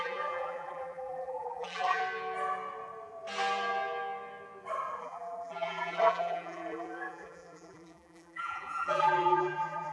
Via Bossi, Pavia, Italy - Another concert for bells and dog
Sunday concert from the same church and the same dog
4 November 2012